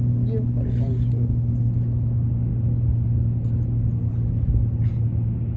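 Wind buffeting a phone's microphone over a steady low hum, with a few faint voices about half a second to one and a half seconds in.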